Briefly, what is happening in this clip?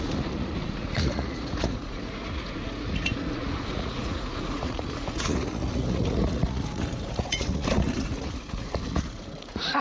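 Mountain bike riding over a rough dirt track: a steady rolling noise of tyres on dirt and leaves, with the bike rattling and knocking sharply over bumps several times.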